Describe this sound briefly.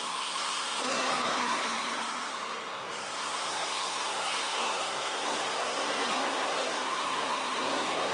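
C/Z purlin roll forming machine running: its chain-driven forming rolls turning with a steady mechanical noise.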